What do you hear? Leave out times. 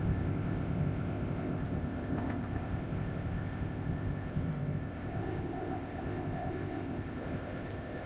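Interior running sound of a Scania K280UB bus with a 9.3-litre five-cylinder DC9 diesel and a ZF Ecomat six-speed automatic gearbox, under a steady low hum.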